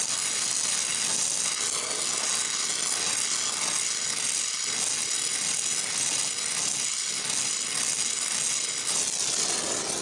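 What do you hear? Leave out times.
Gas torch flame burning with a steady hiss against an aluminium alloy wheel rim, heating the dented lip so it can be straightened without cracking.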